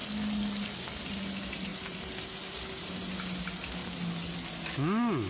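Pork cubes frying in oil on a camping griddle, a steady sizzling hiss. About four and a half seconds in, a short voice hum that rises and falls in pitch sounds over it.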